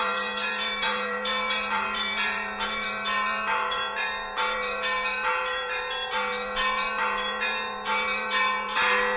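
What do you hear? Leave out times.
Church bells ringing in a rapid peal: many bells struck quickly over a steady low hum of deeper bells.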